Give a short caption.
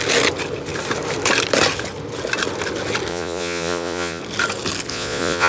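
A small cardboard box being cut and torn open with a knife: irregular crackling and rustling of cardboard, with small metal screws inside clinking and rattling.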